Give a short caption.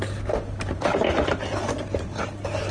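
Hard plastic being handled: irregular clicks, knocks and rustles from the robot vacuum's parts, over a steady low hum.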